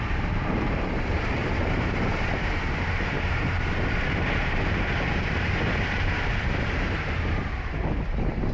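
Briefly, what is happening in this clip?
Wind buffeting the microphone: a continuous, uneven low rumble with a hiss over it.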